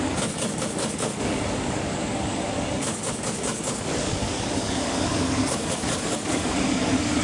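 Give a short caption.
Full-automatic corrugated cardboard partition assembly machine running.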